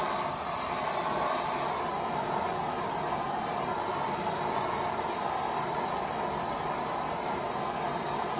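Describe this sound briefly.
Handheld blowtorch flame hissing steadily as it is played over oil paint on a canvas.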